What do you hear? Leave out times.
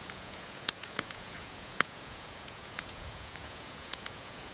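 Log campfire crackling: about a dozen sharp, irregular pops of burning wood over a steady hiss.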